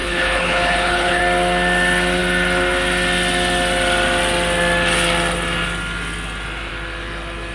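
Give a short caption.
Electric radio-controlled scale Bo-105 helicopter with a Hacker 12S motor flying overhead.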